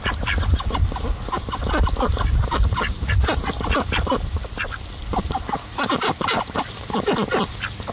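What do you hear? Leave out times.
A flock of domestic ducks feeding on an apple: short quick calls and bill pecks come in rapid clusters throughout.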